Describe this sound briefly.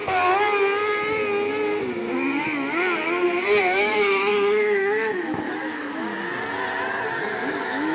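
Kartcross buggies' motorcycle engines racing on a dirt track, several at once, revving up and down through gear changes.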